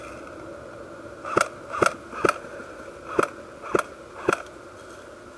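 Six sharp snaps in two quick groups of three, each about half a second apart, the first starting about one and a half seconds in.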